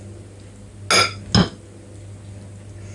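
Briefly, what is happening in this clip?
Metal spoon clinking against a white ceramic bowl as chopped pineapple is pressed down into an even layer: about half a dozen short, sharp clinks, several in quick pairs.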